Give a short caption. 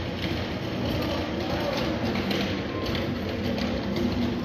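Indoor shopping-centre ambience.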